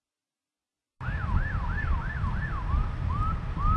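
Emergency vehicle siren on a fast yelp, sweeping up and down about three times a second, cutting in suddenly about a second in. Near the end the sweeps break into shorter rising chirps, over a low rumble.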